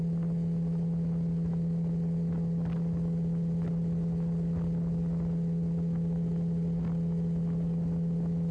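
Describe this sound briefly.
Motorboat engine running at a constant speed, a loud, even drone that holds one pitch throughout.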